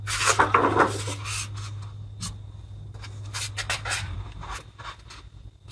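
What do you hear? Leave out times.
Pages of a large hardcover art book being turned by hand: paper swishing and rustling in four separate sweeps, over a faint steady hum.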